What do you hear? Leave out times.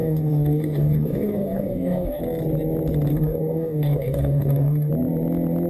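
In-car sound of a Honda Civic rally car's B16B 1.6-litre four-cylinder VTEC engine driven hard. The revs rise and drop several times as the driver changes gear through a tight turn.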